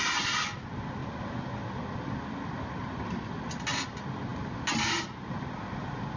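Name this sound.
excavator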